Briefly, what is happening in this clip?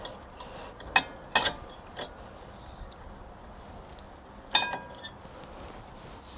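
Small metal parts clicking and clinking as brake pads, their springs and retaining clips are handled and fitted on a rear brake caliper. There are scattered light clicks.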